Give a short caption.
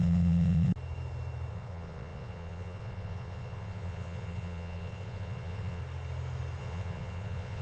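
John Deere 8285R tractor's six-cylinder diesel engine running steadily while pulling a Lemken Rubin 9 disc harrow through stubble.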